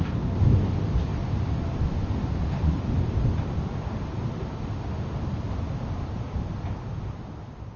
The sound of a distant thunderstorm. Please write in the comments where you used this sound. Thanks!
electricity, rain, storm, Thunder, thunderstorm, field-recording, weather, lightning, sparks, nature, phenomena, clouds, rumble, noise